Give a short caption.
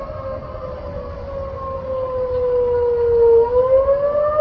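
A siren wailing slowly in the distance-free open air.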